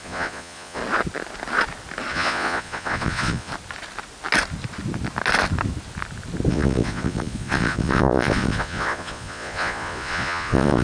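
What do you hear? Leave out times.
Skis sliding and scraping over packed snow, heard close up from a goggle-mounted camera.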